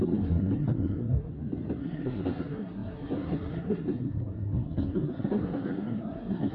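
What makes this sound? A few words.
train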